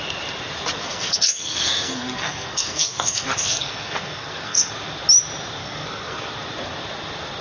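Long-tailed macaques squabbling: shrill, high-pitched screams that glide up and down, starting about a second in and lasting some two and a half seconds, then two short sharp squeaks.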